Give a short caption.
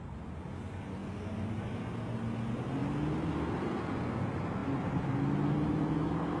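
Road traffic.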